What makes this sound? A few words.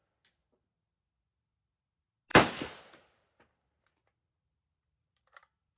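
rifle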